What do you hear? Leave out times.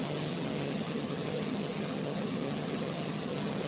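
Ocean surf.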